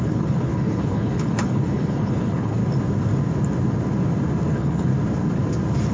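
Steady, loud cabin noise of an airliner climbing after takeoff: the deep, even rush of jet engines and airflow heard from inside, with a faint steady whine above it.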